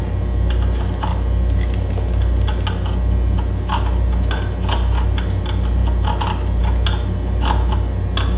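Thread chaser file scraping over the damaged threads of a quad's wheel spindle in short, irregular strokes: light metallic clicks and rasps over a steady low hum.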